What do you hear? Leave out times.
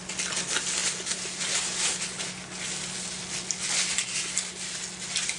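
Close-miked chewing and crunching of a burger, a run of many small crackly bites and mouth sounds. Underneath, the air conditioning runs with a steady low hum.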